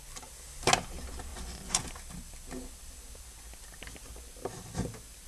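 A few light, scattered clicks and taps over a low steady hum, the loudest about half a second in: multimeter probes being set on a circuit board's capacitors to test them.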